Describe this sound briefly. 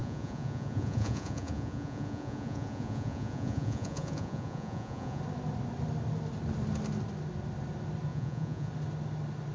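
Mercedes-Benz city bus heard from inside the passenger cabin: a steady engine and drivetrain hum under road noise, with a few short knocks and rattles from the bodywork.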